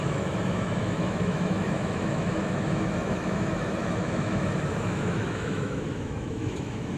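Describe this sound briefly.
Diesel-fired Riello oil burner running with a steady roar from its fan and flame.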